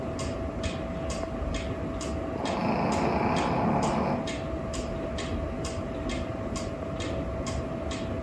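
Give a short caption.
German-made cuckoo clock's pendulum escapement ticking steadily with even, regular ticks over a faint steady hum.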